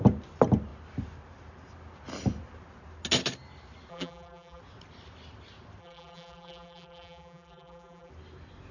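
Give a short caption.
A fork pressing a pastry lid down around the rim of a ceramic casserole dish.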